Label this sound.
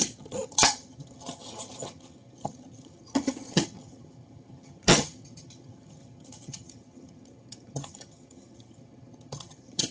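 card box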